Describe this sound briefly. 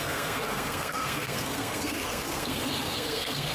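A rocky stream burbling steadily over and between boulders.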